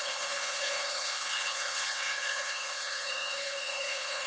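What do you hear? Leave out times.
Makita 3709 trim router (530 W) running at full speed, its bit cutting a circle through a thin wooden board on a circle-cutting guide. A steady high motor whine over the rasp of the cut.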